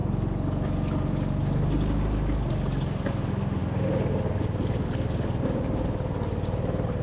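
Small motorboat engine running steadily. A wavering higher tone joins in about halfway through.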